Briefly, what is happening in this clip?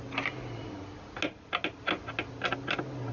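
Sharp clicks and taps of a screwdriver and plastic door trim being worked back onto a Toyota RAV4 Prime's door panel.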